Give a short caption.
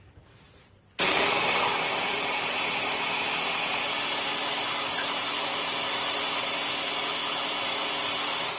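An electric hand blender's chopper attachment runs at a steady speed, chopping canned tomatoes, garlic and chili peppers into a chutney.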